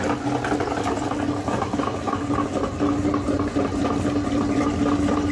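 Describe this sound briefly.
A motor running steadily, with a constant hum and a rattling texture.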